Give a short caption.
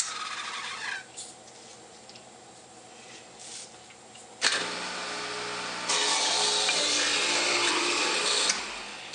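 Electric cutters of Norwalk-type juicers (Norwalk 290 and WHF Model 800) grating whole carrots fed down the feed tube.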